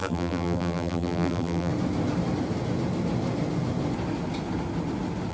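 Electric grain roller mill running, crushing barley and wheat for animal feed, with the rush and rattle of crushed grain pouring into a steel bin. The sound changes abruptly about half a second in from a steadier hum to a denser, lower rumble.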